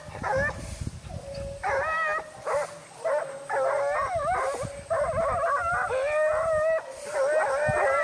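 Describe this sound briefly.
Hunting dogs baying and yelping, one cry after another with a few short pauses, including some longer drawn-out howls.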